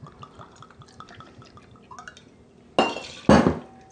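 Mezcal poured into a steel jigger and tipped into a metal cocktail shaker tin: a faint trickle of liquid, then two sharp glass-and-metal clinks about three seconds in, the second leaving a short metallic ring.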